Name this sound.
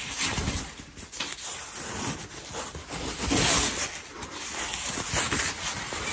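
fabric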